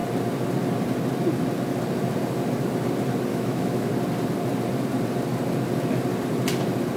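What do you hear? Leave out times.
Steady room tone: an even hiss with a faint low hum from ventilation, unchanging throughout, with a couple of faint soft clicks.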